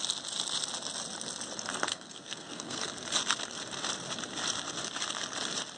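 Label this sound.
ramen packet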